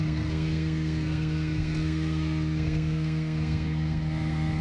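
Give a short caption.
Speedboat engine running at a steady cruising drone, heard from aboard the moving boat.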